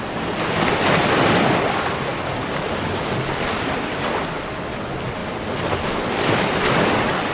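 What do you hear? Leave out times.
Water waves washing in and easing off in slow swells.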